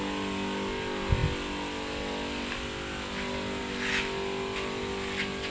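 Motorized backpack sprayer's pump running with a steady hum as disinfectant is sprayed. There is a dull thump about a second in and a brief hiss a little past the middle.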